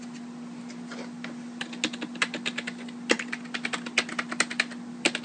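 Dell PS/2 keyboard's keys being pressed, faint clicks at first, then a quick, dense run of key clicks from about two seconds in with a few louder strokes among them. A steady low hum runs underneath.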